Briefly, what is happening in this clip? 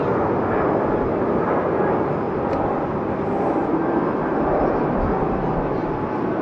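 Boeing 777 airliner's twin turbofan engines at takeoff thrust as the jet rolls down the runway and lifts off.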